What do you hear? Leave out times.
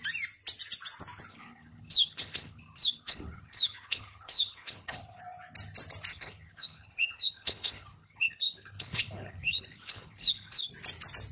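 A male kolibri ninja (a sunbird) singing in a cage: rapid high-pitched chirps and short twittering trills in clusters, one after another, mixed with sharp clicks.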